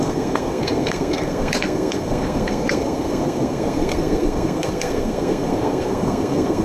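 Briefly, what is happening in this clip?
Sharp metal clicks and clinks as the screw clamp of a pressure cooker is set over the lid and turned down tight, over the steady rush of a river.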